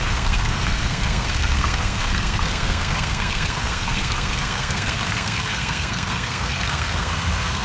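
Shallow rock-lined stream, water trickling steadily over stones; the sound cuts off suddenly at the end.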